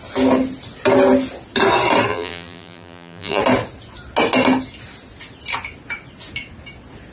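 Wire-mesh spider strainer clanking and scraping against a wok while boiled vegetables are scooped out and tipped into a tray: about five metallic knocks with a short ring, the loudest around three and a half and four and a half seconds in, then a few light taps.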